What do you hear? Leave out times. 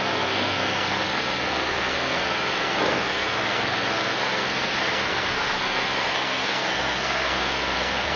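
Van's RV-10's piston engine and propeller running steadily at climb power just after takeoff, heard as a constant loud drone through the aircraft's intercom.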